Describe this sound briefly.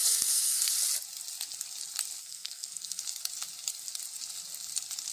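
Food sizzling in hot oil in a metal wok while a metal spatula stirs and scrapes against the pan: first cubes of paneer frying, later sliced onions and chillies.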